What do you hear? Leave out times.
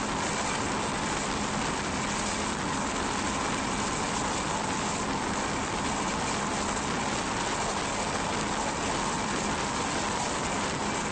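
Express passenger train running at speed, heard from a coach window: a steady, loud rush of wheel-on-rail rumble and moving air, with no distinct clickety-clack beat.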